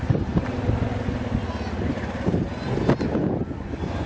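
Outdoor street sound: a steady low rumble of wind on the microphone, with indistinct voices mixed in.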